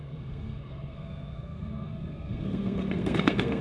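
Low engine rumble of a car that grows louder over the last second or so, with a burst of sharp crackles near the end.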